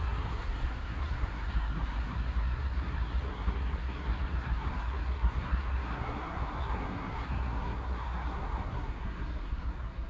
Strassenverkehr am Ampelübergang am frühen Nachmittag
soundmap nrw: topographic field recordings & social ambiences